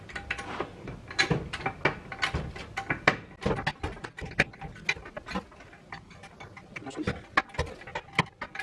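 A jack being worked under the front of a car to raise it: a run of irregular metal clicks and knocks, several a second.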